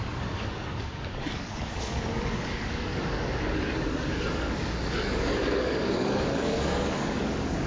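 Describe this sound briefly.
Busy road traffic heard from a bicycle riding right alongside it: cars and heavy trucks running and driving past, over wind rushing on the microphone.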